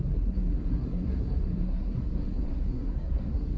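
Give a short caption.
Steady low rumble heard from inside the cabin of an Airbus A320 airliner: jet engine and airflow noise.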